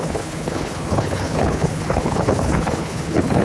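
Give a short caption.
Wind buffeting the microphone on a moving wake boat, over the rush of churning wake water and a steady low hum from the boat's engine.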